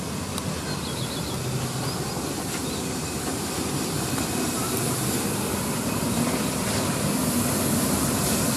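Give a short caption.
ČSD class 555.0 steam locomotive, a rebuilt German class 52, running slowly.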